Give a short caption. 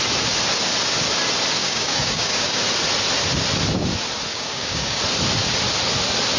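Waterfall pouring onto rocks into its plunge pool.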